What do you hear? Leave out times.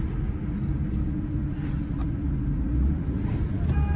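Toyota RAV4's engine and road noise heard from inside the cabin while driving.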